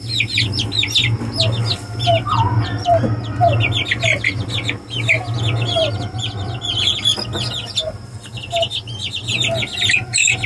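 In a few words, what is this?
chicks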